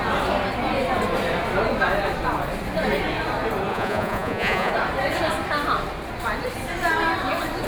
宜蘭觀光酒廠, Yilan City - in the Tourist shopping
in the Tourist shopping, Many tourists
Sony PCM D50+ Soundman OKM II
Yilan County, Taiwan, 5 July 2014